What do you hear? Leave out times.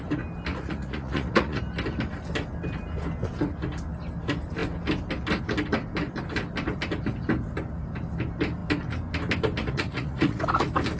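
Backyard hens: rapid, irregular tapping and clicking throughout.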